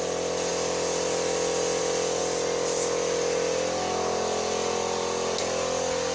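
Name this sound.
spray gun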